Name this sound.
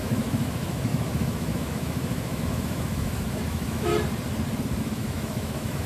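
truck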